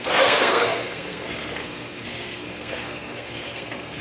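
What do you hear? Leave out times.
A Wltoys 124019 RC car makes several passes over dirt.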